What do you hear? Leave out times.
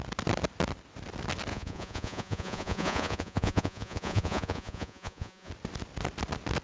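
Wind buffeting the microphone: a loud, ragged rumble and crackle that gusts unevenly, with a few brief dips.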